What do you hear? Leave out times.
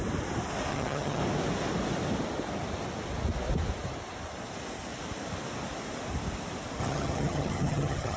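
Ocean surf breaking and washing up a sandy beach, with wind buffeting the microphone.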